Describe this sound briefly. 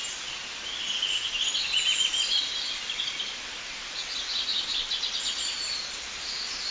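Many birds chirping and calling in short, high-pitched phrases, one after another, over a faint steady outdoor hiss.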